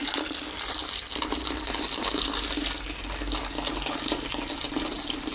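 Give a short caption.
Freshly boiled stout wort running from a brewing urn's tap in a steady stream and splashing into a plastic fermenter bucket, the transfer to the fermenter after the whirlpool.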